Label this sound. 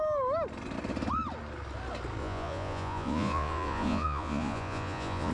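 dirt bike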